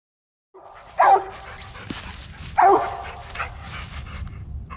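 Original Mountain Cur squirrel dog barking at the base of a tree, the sign of a treed squirrel. Two loud barks about a second and a half apart, starting about half a second in, then a fainter one.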